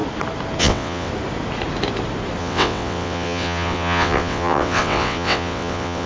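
Handling a paper brochure: a few sharp clicks and taps as fingers touch the pages, then rustling as a page is turned over about halfway through, and a low thump near the end.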